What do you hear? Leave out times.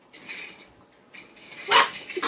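A one-year-old toddler laughing in three bursts.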